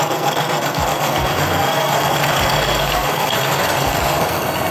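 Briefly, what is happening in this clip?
Milling machine driving a hole saw through a bicycle frame tube to cut a miter.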